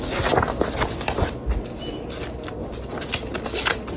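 Sheets of printer paper rustling and crinkling in irregular bursts as they are picked up, held and sorted by hand.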